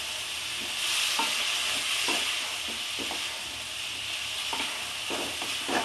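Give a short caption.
Potatoes, cauliflower and peas frying in oil in a kadai, sizzling steadily after a spice paste in water is poured in, while a spatula stirs and scrapes them around the pan. Scattered knocks of the spatula against the pan. This is the bhuna (kosha) stage of sautéing the vegetables with the spices.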